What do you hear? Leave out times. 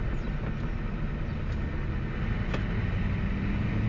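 1988 Ford F-250's 7.3 IDI diesel engine running as the truck drives slowly, heard from inside the cab.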